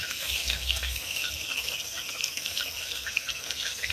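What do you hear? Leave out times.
Tongkol tuna in soy-sauce gravy sizzling and bubbling in a pan: a faint steady hiss with many small pops.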